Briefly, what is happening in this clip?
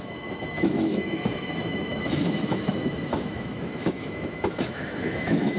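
Southern Class 377 Electrostar electric multiple unit rolling slowly along a curved platform: a low rumble with irregular wheel clicks over rail joints.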